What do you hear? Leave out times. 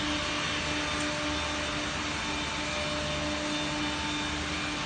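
Yow Cherng four-head CNC mortising machine cutting mortises in wooden chair parts: its router spindles run with a steady, constant-pitched whine over a broad hiss.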